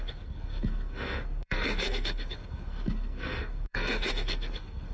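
A puppy breathing in short, noisy breaths, with a small click now and then. The same bit of sound repeats about every two seconds, each time after a brief gap.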